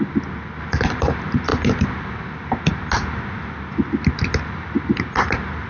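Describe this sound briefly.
Typing on a computer keyboard.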